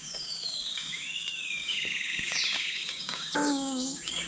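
Rainforest birds calling: several whistled notes that sweep down and up, with a steady high-pitched hum underneath. A brief lower call comes in near the end.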